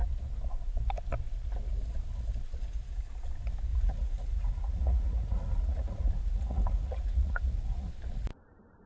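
Muffled low rumble of water moving past an underwater camera housing as it is pulled along, with scattered light clicks and ticks. Near the end the sound suddenly turns duller and quieter.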